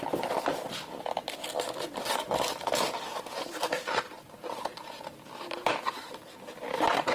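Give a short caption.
A small cardboard toy box being opened by hand.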